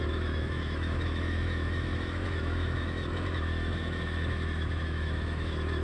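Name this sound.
dirt bike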